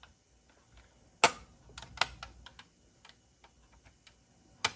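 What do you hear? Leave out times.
Light clicks and taps of a Bburago 1/18 Ferrari Monza SP1 diecast model's opening parts being handled: the door and trunk lid snapping shut and the hood being worked. The clicks come scattered.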